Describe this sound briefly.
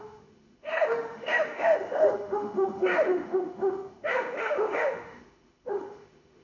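Dogs barking rapidly at a cougar they are holding off, in long runs of barks broken by brief pauses.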